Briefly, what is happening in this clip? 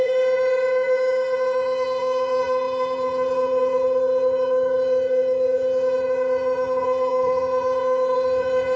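Federal Signal 508 rotating electromechanical warning siren sounding its steady alert signal: one sustained, unwavering tone with strong overtones. The horn sweeps round, so the loudness swells and fades gently.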